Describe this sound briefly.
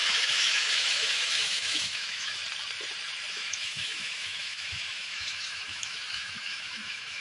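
Water poured into a hot kadai of fried chicken and cauliflower hisses and sizzles loudly.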